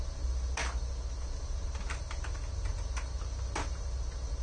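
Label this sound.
keyboard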